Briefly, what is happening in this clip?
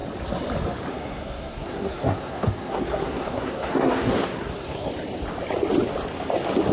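Stream water running, with irregular splashes and gurgles.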